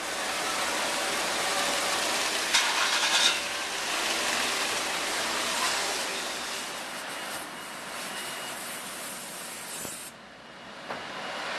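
Loud steady hiss of spraying steam and water with machinery running, with a few louder gushes about two and a half seconds in. It drops off sharply about nine and a half seconds in, then the hiss of a steam cleaner's nozzle swells again near the end.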